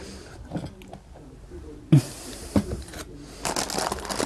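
A few handling knocks, then a plastic bag of iceberg lettuce crinkling and rustling from about three and a half seconds in as it is picked up and handled.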